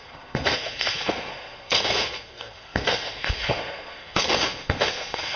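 Four single rifle shots from an AR-15-style rifle, about one to one and a half seconds apart. Each is a sharp crack followed by a short ringing tail.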